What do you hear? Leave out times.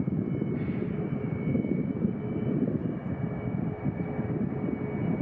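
Boeing 737-8 MAX's CFM LEAP-1B turbofan engines running at taxi power: a steady rumble with a high, steady whine over it.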